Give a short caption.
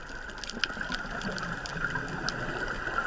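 Underwater sound of a scuba diver breathing through a regulator.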